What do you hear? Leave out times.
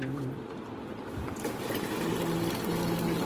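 Red sweetened drink sloshing and splashing as it is stirred and scooped by hand with a plastic jug in a large plastic tub. A low droning tone comes and goes behind it.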